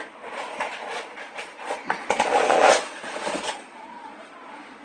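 Cardboard pizza boxes being handled and moved: a run of rustles and light knocks, loudest about two to three seconds in, then faint handling.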